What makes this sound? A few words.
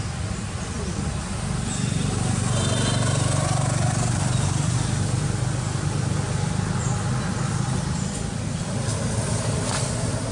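vehicle engine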